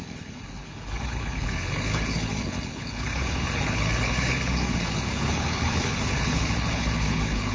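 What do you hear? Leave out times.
Heavy diesel engine running hard under load, its revs swelling and easing several times, as a dump truck stuck in mud is pulled free.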